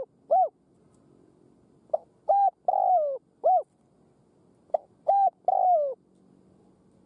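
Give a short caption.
Spotted dove cooing.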